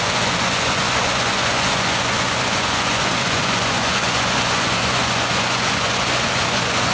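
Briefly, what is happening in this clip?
Small waterfall cascading over shale ledges into a pool, a steady rushing of falling water with no change in level.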